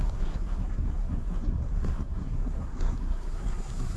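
Steady low rumble of a Mercedes-Benz Sprinter van's diesel engine and tyre noise, heard from inside the cab while driving at a steady speed.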